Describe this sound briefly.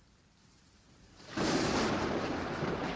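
Thunderstorm with steady rain.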